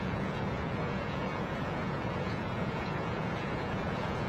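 Steady loud rumble and rattle of a mass of rounded stones sliding down a pile.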